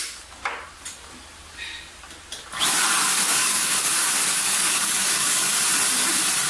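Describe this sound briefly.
Clicks and knocks of plastic parts being handled.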